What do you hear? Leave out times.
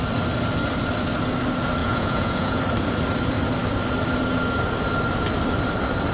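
Heavy diesel engine of a concrete pump truck running steadily, with a constant high whine over the engine drone.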